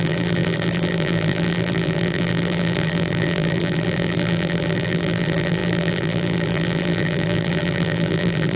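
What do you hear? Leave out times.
LB7 Duramax 6.6-litre V8 turbo-diesel in a 2002 Chevy 2500HD, idling just after a cold start, heard at the tailpipe with the resonator deleted.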